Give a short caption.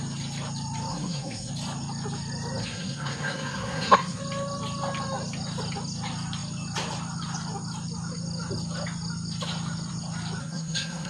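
Caged ready-to-lay pullets clucking and calling.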